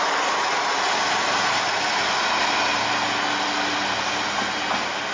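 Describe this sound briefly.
Diesel railcar pulling away along the track, its running noise fading slowly.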